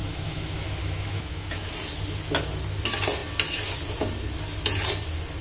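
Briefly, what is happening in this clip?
Melting jaggery syrup bubbling and sizzling in a metal kadai.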